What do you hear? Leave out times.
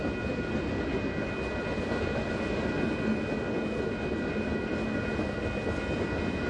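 Freight cars of a mixed freight train rolling past: a continuous, steady rumble of wheels on rail. A steady high-pitched tone rings over it throughout.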